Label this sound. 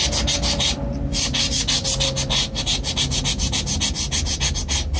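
spray paint can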